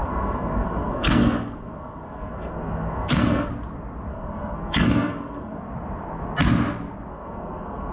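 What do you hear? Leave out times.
WE MP7 gas blowback airsoft SMG fired single shots through a chronograph for a muzzle-velocity test.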